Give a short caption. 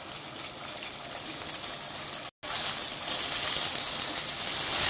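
Potatoes and fresh fenugreek leaves sizzling in hot oil in a stainless steel pot, stirred with a wooden spoon.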